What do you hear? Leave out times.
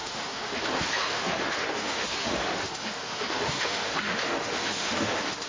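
Box-forming packaging machine running.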